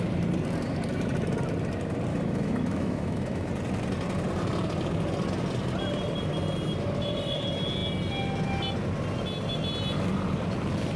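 A stream of scooters, many of them classic Vespas, riding past one after another, their small engines running in a steady mixed drone. A few short high-pitched beeps come through about six to nine seconds in.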